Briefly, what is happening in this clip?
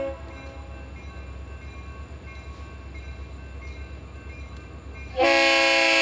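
Reading and Northern diesel locomotive's multi-chime air horn sounding for a grade crossing.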